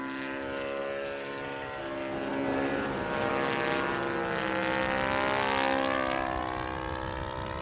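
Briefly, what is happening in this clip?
Radio-controlled Spacewalker model floatplane's engine and propeller running in flight, the note sliding up and down in pitch as it manoeuvres.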